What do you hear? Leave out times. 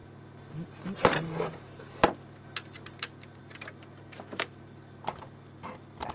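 Hands handling plastic headlight parts and small metal tools on a workbench: scattered small clicks and knocks.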